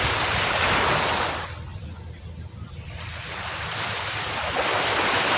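Small waves washing up a sandy beach twice, each a hiss of foam that swells and fades, the second one longer.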